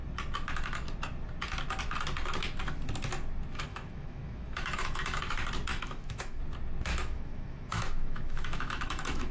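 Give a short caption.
Typing on a computer keyboard in quick bursts of keystrokes separated by short pauses.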